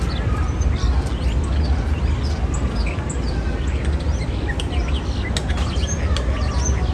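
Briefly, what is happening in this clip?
European starling singing.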